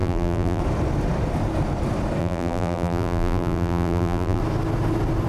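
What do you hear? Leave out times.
Steady engine drone and road noise inside a vehicle's cab, cruising at highway speed.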